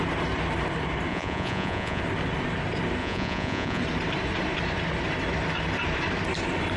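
Soft chewing of a lettuce wrap, with a few faint clicks, over a steady low hum.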